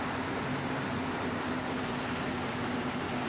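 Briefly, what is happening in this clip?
MPM-10 rubber-tyred metro train arriving and braking into the station.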